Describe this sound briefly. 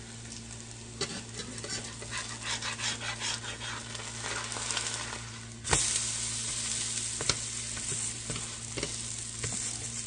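Potato-and-vegetable paratha batter frying in oil in a nonstick pan, sizzling, with a steady low hum underneath.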